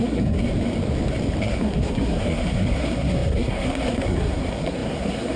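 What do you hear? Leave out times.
Wind buffeting the microphone and the low rumble of a mountain bike riding over a rough dirt trail.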